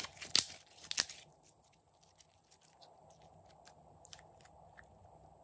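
Thick glossy slime squeezed and squished between the hands, giving a burst of crackling and popping for about a second and a half near the start. After that come only faint, sparse clicks and pops.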